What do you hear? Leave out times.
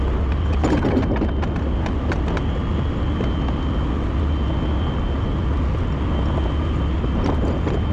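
Diesel engine of a 50-ton rotator tow truck running steadily as the truck creeps forward towing a telehandler behind it on a line.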